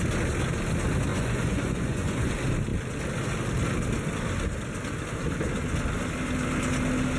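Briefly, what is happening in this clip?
Farm tractor engine running steadily with a rumbling idle while hitched to a round baler.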